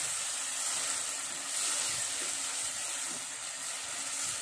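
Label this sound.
frying food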